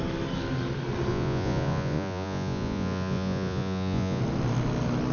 Soundscapes > Other
Supermoto Polish Championship - May 2025 - vol.4 - Racing Circuit "Slomczyn"
Recorded on TASCAM - DR-05X; Field recording on the Slomczyn racetrack near Warsaw, PL; Supermoto Championship;
bikes, racetrack, slomczyn, supermoto, tor, warszawa